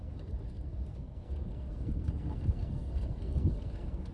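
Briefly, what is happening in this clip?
A 4x4 vehicle driving slowly over a rough dirt trail: a steady low rumble with scattered knocks and clatters.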